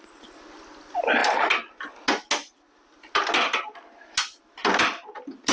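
The cut-out steel bar grid from the front of an IBC tote cage clanking and rattling against the cage as it is worked loose and pulled away: a string of sharp metal clanks with short pauses between them.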